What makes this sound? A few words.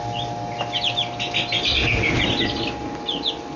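chicks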